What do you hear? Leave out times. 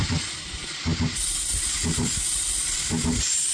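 A PrintNC Pro CNC router spindle milling 6061 aluminium with an end mill, with a hiss from the coolant nozzle aimed at the cutter.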